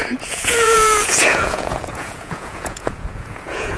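A man's wordless, drawn-out exclamation over a heavy, excited breath about a second in, then faint rustling and a few light knocks from clothing and a handheld camera being moved.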